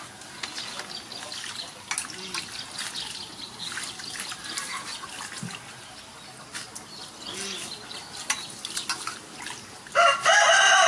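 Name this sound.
rooster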